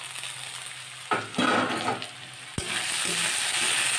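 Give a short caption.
A steel plate lid clatters off a kadai.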